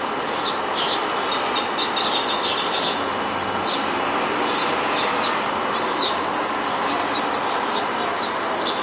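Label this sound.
birds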